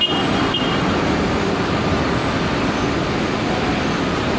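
Airbus A380-861's four Engine Alliance GP7200 turbofans on final approach, a steady rushing jet noise at approach power. Two brief high clicks come in the first second.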